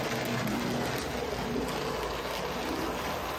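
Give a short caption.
Hornby model Bulleid Pacific locomotive running along the track with its coaches: a steady motor-and-wheel rumble.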